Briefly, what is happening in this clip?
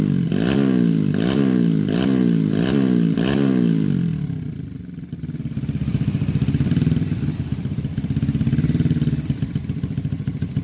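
Bored-up Yamaha Vega R four-stroke single, fitted with a 53 mm FIM piston and a 28 mm PWK carburettor, being free-revved on the stand.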